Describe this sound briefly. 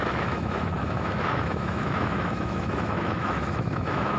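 Motorcycle running steadily at road speed, with wind rushing over the microphone and a thin steady whine.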